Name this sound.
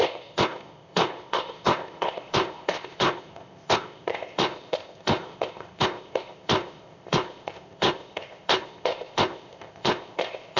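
paintball marker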